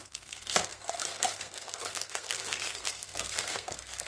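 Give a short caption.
A few sharp knocks.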